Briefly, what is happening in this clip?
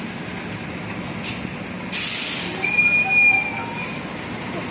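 Container truck's diesel engine running steadily.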